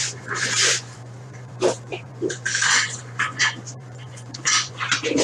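Trading cards and packaging being handled on a table: short, irregular rustles and scrapes a second or so apart, over a steady low electrical hum.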